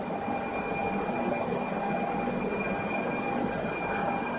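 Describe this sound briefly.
A Stadler FLIRT ED160 electric multiple unit pulling out of the station and moving past close by: even rolling and running noise of the train, with a few steady high-pitched tones over it.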